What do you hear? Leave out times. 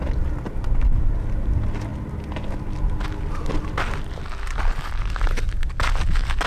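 Footsteps and scrambling on loose, crunchy rock and gravel during a steep climb.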